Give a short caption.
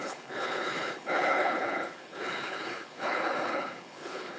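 A person breathing close to the microphone while walking: a steady rhythm of long breaths in and out, stronger and weaker in turn.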